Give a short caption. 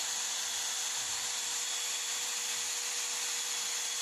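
Vacuum cleaner modified to blow air through its hose, with its foam filter removed, switched on.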